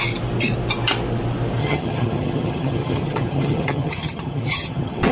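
Sharp metal clicks and clinks of an espresso portafilter being filled with ground coffee at a Nuova Simonelli doser grinder, scattered through, with a louder cluster near the end. A steady low hum runs underneath.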